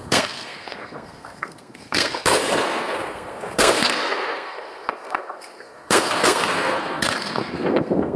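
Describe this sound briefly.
Aerial fireworks going off: a long run of sharp bangs at irregular intervals, sometimes several in quick succession, with a continuous hiss and crackle between them.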